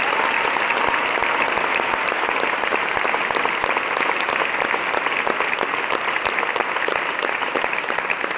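A large theatre crowd applauding steadily, a dense mass of clapping with individual close claps standing out sharply.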